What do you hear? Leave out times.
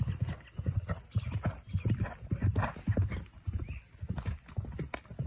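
A ridden horse's hoofbeats on grass.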